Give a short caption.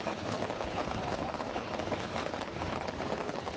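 Fireworks display: a dense, continuous crackle of bursting shells and crackling stars.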